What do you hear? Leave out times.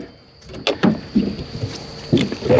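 Irregular knocks and clatter from a fishing boat's storage compartment being opened and rummaged through, with hard items bumping against the lid and sides.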